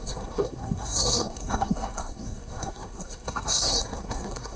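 Light, irregular pattering and scratching, typical of a caged male poksay mandarin laughingthrush hopping and moving about its cage, with two brief high-pitched rasps, about a second in and about three and a half seconds in; the second is the louder.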